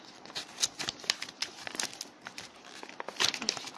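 Packing paper crinkling and crackling as hands rummage through a cardboard box, in an irregular run of sharp crackles, loudest about three and a half seconds in.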